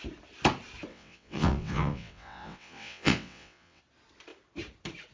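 Irregular sharp knocks of a mini basketball bouncing on a hardwood floor and hitting the small backboard and rim, mixed with sneakers landing on the floor. A duller, heavier thud comes about one and a half seconds in, and a quick cluster of knocks near the end.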